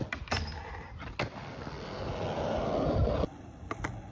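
Skateboard on concrete: several sharp clacks of the board hitting the ground, then the wheels rolling, growing louder before cutting off suddenly, followed by a few more clacks near the end.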